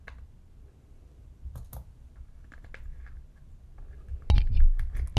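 Small scattered clicks and light plastic-and-rubber handling noises as a tiny 1/18-scale crawler wheel's plastic beadlock is taken apart, with louder knocks and rubbing about four seconds in.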